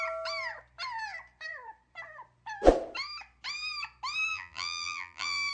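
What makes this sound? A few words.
dog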